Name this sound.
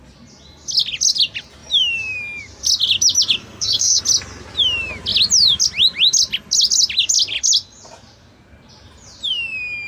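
canary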